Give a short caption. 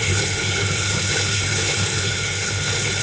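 Steady, loud drone of a vacuum excavator's engine and vacuum running, powering a hydraulic mini core drill as its diamond core bit cuts into asphalt, with a constant rush of air through the suction hose.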